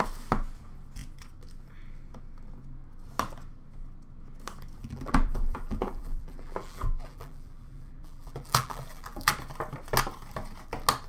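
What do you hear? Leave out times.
Plastic shrink-wrap being torn off and crinkled as a sealed trading-card box is opened by hand, with irregular sharp taps and knocks of the box and its contents against a glass counter.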